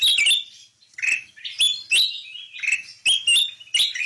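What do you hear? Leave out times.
A busy flock of ruby-throated bulbuls (kutilang emas) calling together: many quick chirps and short falling whistled notes overlapping without pause, a noisy bird-trapper's lure recording.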